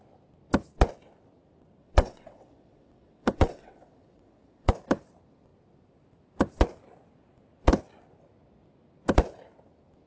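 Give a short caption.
Racoon 'Raging Willow' 200-gram fireworks cake firing shot after shot.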